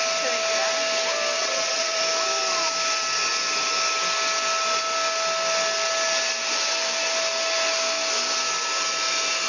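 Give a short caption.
Kent Vortex wet and dry vacuum cleaner running at full suction through its extension tube and nozzle: a steady rushing of air with a steady motor whine.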